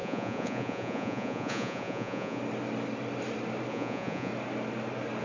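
Steady mechanical hum of room equipment, with three light taps about a half, one and a half and three and a half seconds in as a steel rule is handled against a whiteboard.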